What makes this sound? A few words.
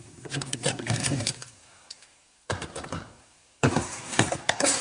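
ratchet wrench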